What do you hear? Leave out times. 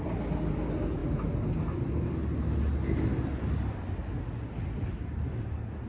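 A road vehicle passing close by.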